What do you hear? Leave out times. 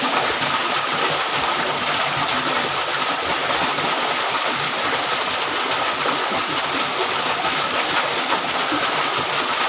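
Steady rush of water flowing along a concrete irrigation canal, unbroken throughout, with a faint steady high tone running under it.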